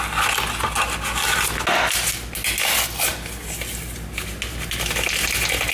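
Paper and cardboard packaging crinkling and tearing as a Jell-O box and its inner powder packet are opened, then the packet rustling as the dry gelatin powder is shaken into a stainless steel bowl. It comes as a run of quick crackles and sharp clicks, quieter for a moment about halfway through.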